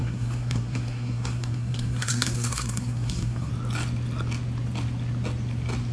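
Crispy fried chicken crunching and crackling as it is chewed and its crust is pulled apart by hand, a scatter of short irregular crackles. A steady low hum runs underneath.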